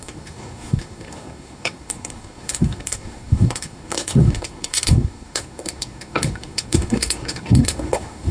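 Irregular clicks, taps and small knocks as a small goto motor and its bracket are handled and fitted onto an EQ5 telescope mount.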